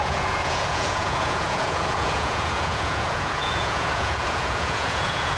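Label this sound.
passenger train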